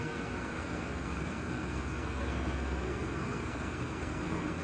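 Steady low mechanical rumble with a constant hiss over it, with no distinct strokes or changes.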